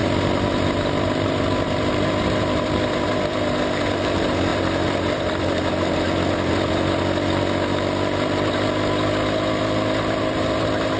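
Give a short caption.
Junior sprint car engine running hard on a dirt oval, recorded onboard. Its pitch sags and climbs gently as the car goes through the corners, over a steady rush of noise.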